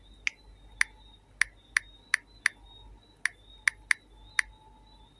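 Typing on a smartphone's on-screen keyboard: about a dozen short, sharp key-tap clicks at an uneven pace, with a pause near the middle.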